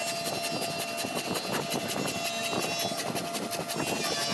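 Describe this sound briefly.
Wooden strips knocking and clattering as they are handled, over a workshop machine running steadily with a rapid, even ticking.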